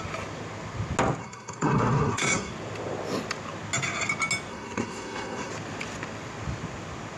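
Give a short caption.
Spoon and chopsticks clinking and scraping against a hard plastic plate while eating, in scattered sharp clicks with a light ring.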